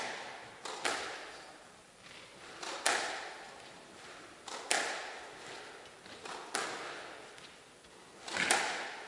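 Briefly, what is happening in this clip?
Squash ball being struck back and forth in a long rally.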